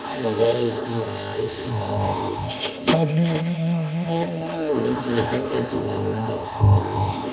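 24-volt DC motor of a homemade mini drill press running, its pitch wavering and dipping now and then as load comes on and off.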